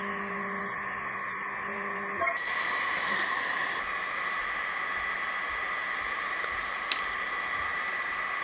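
Low steady hum of a diode laser engraver at work, stopping abruptly about two and a half seconds in, over a steady hiss with a faint high whine that runs on; one small click about seven seconds in.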